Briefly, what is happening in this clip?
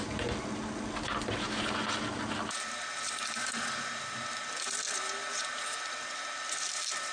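Kraft cardstock and paper being handled, folded and pressed together, with irregular short rustles and crinkles, including backing liner being peeled off double-sided score tape.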